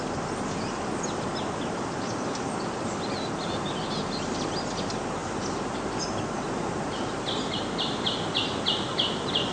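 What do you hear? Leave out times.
Steady rush of flowing river water with scattered bird chirps.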